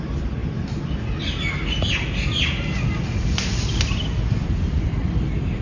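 Common myna calling: a run of short, falling chirps between about one and a half and three seconds in, then two sharp clicks just before four seconds, over a steady low background rumble.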